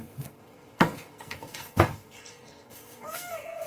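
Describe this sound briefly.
Cardboard box and packing being handled.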